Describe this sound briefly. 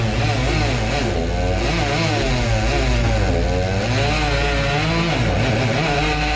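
Chainsaw revving up and down over and over.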